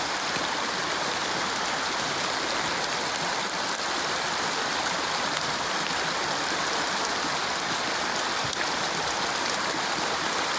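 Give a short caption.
Small rocky creek running over stones: a steady, even rush of water.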